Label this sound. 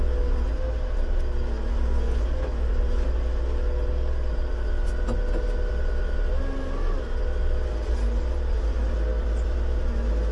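reversing alarm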